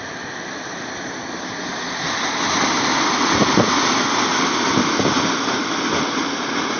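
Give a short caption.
EU07 electric locomotive and its passenger coaches running past.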